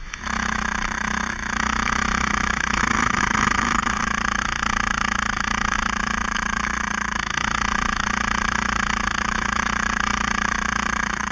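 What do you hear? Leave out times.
Mountain bike descending a wet road at speed: a loud, steady rush of wind and tyre noise on the camera.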